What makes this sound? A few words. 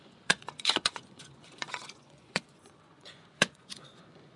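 knocks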